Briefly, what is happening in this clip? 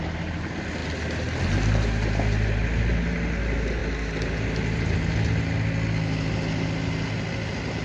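Diesel engine running steadily with a low hum.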